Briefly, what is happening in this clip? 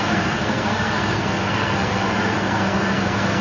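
Diesel freight locomotives running as the train approaches from a distance: a steady low drone.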